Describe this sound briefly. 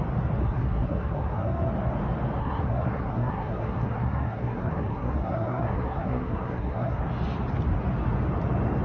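Jet noise from a Boeing C-17 Globemaster III's four turbofan engines during a low pass.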